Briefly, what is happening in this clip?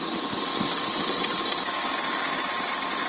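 Saucepan of water with potato and carrot chunks at a hard rolling boil on a gas burner: a steady, even hiss of boiling.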